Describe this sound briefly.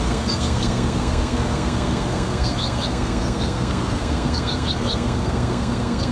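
Small songbirds chirping.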